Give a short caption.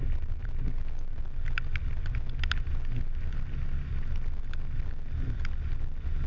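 Vehicle driving on a rough dirt road, picked up by a camera mounted outside it: a steady, loud low rumble of wind and road noise, with scattered sharp clicks.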